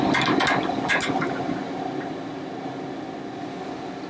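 Steady electrical hum of a running optical comparator, slowly fading, with several sharp clicks in the first second or so as the stage is worked.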